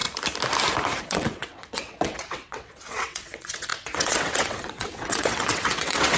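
Cardboard parts box being opened, then a plastic bag crinkling in irregular rustles as the rear-view mirror inside is pulled out and handled.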